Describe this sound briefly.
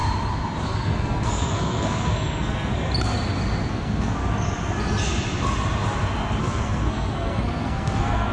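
Pickleball paddles hitting a plastic ball, many sharp clicks scattered irregularly from this and neighbouring courts, echoing in a large hall over a steady low hum and background chatter.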